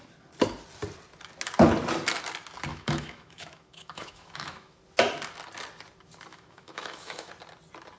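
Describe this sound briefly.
Hands handling a plastic water bottle and its stackable plastic pill-box compartments: irregular rustling and crinkling with small plastic clicks and knocks.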